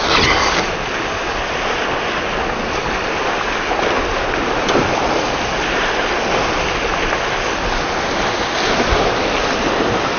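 Tornado racing catamaran under sail: a steady wash of water rushing past the hulls, with wind on the microphone. A brief knock sounds just under half a second in.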